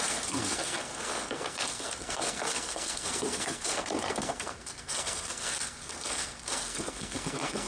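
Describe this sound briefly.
Plastic wrapping crinkling and styrofoam packing squeaking and rubbing as a bagged sewing machine is pulled out of its foam tray, with irregular knocks and rustles throughout.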